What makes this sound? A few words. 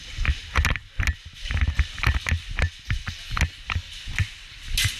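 airsoft game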